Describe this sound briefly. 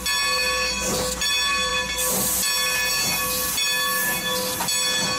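Strasburg Rail Road No. 90, a 2-10-0 steam locomotive, working its train away: steam hissing and exhaust strokes at a slow, regular beat.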